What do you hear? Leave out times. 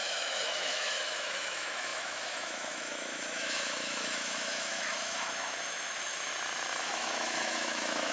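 Turbine-powered radio-controlled scale Bell 206B JetRanger III helicopter in flight: a steady high turbine whine over the rotor and engine noise.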